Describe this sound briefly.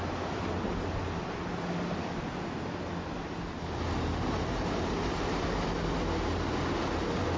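Churning, rushing water of a strong canal current and boat wakes, with the low drone of passing boat engines underneath.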